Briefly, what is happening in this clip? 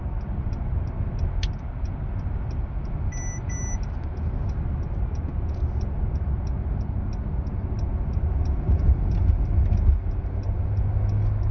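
Steady road and engine noise of a car at freeway speed, heard inside the cabin as a continuous low rumble.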